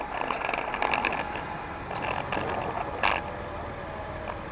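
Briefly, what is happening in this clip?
Off-road 4x4 crawling over boulders in low gear.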